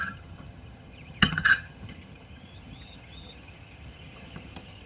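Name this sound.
tableware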